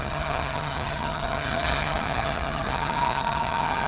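Ice rink ambience during hockey play: a steady rumble of the arena with faint scraping and clatter of skates and sticks on the ice. A thin steady tone sets in about three seconds in.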